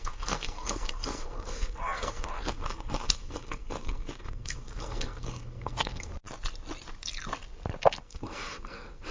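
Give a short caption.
Close-miked biting and chewing of a crusty fried bun, with the crust crunching through many small bites and chews.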